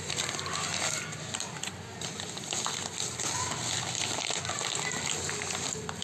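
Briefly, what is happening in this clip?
Plastic courier mailer bag and its bubble-wrap packing crinkling and rustling as they are handled and pulled open, a run of short crackles.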